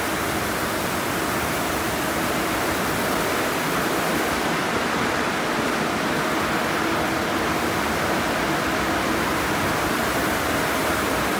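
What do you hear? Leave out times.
Car wash spray arches pouring water down onto a car in a conveyor tunnel: a steady, loud hiss of falling water with no break, and a faint steady hum beneath it.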